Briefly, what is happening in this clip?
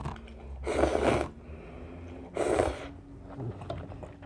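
A person chewing and slurping instant ramen noodles: quiet chewing.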